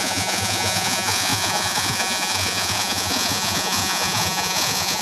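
Fiat 480 tractor's three-cylinder diesel engine running steadily as it pulls a front-mounted reaper through standing wheat.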